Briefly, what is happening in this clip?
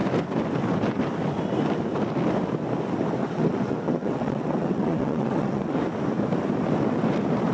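Steady wind noise battering the microphone, mixed with the road and engine noise of a vehicle driving along a highway.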